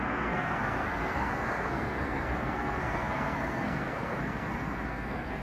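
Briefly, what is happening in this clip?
Steady road traffic noise with vehicles passing one after another.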